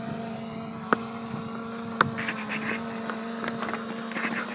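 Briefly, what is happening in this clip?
FiMI X8 SE quadcopter's propellers and motors humming steadily at one pitch while it hovers.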